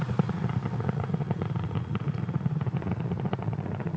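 Falcon 9 first stage's nine Merlin 1D engines heard from the ground as the rocket climbs: a steady low rumble with dense crackling.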